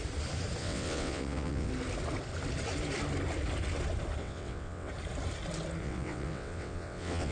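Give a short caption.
Sea waves washing and splashing against shoreline rocks, with wind buffeting the microphone.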